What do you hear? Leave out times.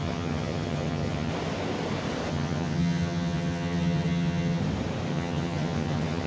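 Steady hiss of rain and of cars driving through floodwater on a flooded road.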